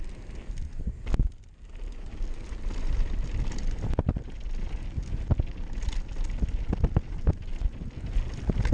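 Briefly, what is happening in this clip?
Downhill mountain bike riding fast down a dirt and gravel trail: wind buffeting the microphone over a constant rumble of tyres on dirt and loose stones, with frequent sharp clicks and clatters as the bike rattles over bumps.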